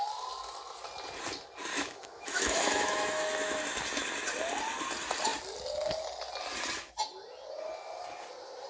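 LEGO BOOST electric motors and gearing driving a LEGO tracked vehicle: a whine that rises in pitch and levels off, again and again every second or so as the motors spin up, with a rattling run through the middle and a few sharp clicks.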